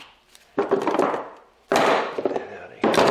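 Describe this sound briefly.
Cordless drill run in short bursts to back out the 10 mm bolts holding the scroll compressor's housing together, with a high motor whine, and sharp knocks and clatter between the bursts.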